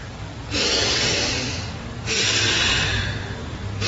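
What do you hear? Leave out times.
Bhastrika (bellows breath).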